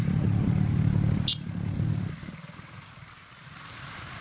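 Hero motorcycle engine running with a fast low pulse as the bike is ridden along a rough, muddy road. It eases off to a much quieter low hum about two and a half seconds in. A single sharp click comes about one and a half seconds in.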